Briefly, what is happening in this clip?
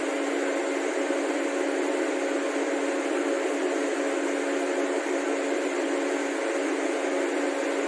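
Idling WAP-7 electric locomotive, a steady machine hum with a low tone.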